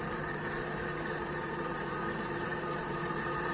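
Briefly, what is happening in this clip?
Steady machine drone of workshop machinery running, holding the same pitch throughout.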